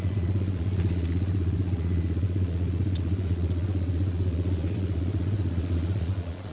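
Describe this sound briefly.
A small engine running steadily.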